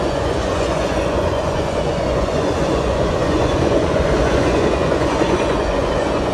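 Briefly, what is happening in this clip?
Passenger coaches of a long train rolling past on the track, a steady noise of wheels on rails.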